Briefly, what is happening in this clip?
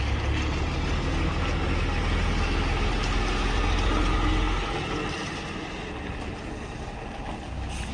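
Diesel engine of an articulated Ikarus bus running as the bus moves out of a garage.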